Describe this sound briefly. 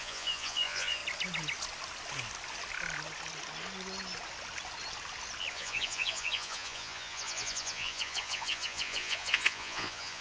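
Forest ambience.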